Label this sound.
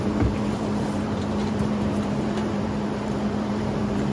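machine hum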